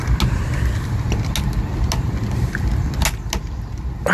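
Sharp, scattered clicks of a thin tool prodding and scraping at a door latch in the gap between door and frame, an attempt to slip the lock, over a low steady rumble. A brief, louder rasp comes near the end.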